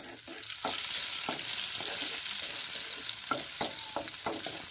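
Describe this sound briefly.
Hot oil in a metal kadai sizzling as a tempering of dried red chillies, curry leaves, cumin and garlic fries.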